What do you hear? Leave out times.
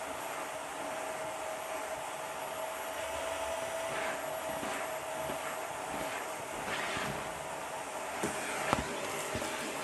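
Dyson vacuum running with a steady whine through its hose tool, sucking crunchy debris off a shag rug; bits rattle and click up the hose.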